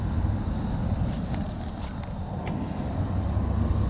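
Trout fillets sizzling in butter in a small frying pan on a portable butane camp stove, with a few sharp pops of spatter near the middle, over a steady low rumble.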